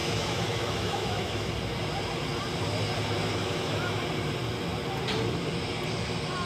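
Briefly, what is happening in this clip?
Outdoor crowd ambience at a drop-tower ride.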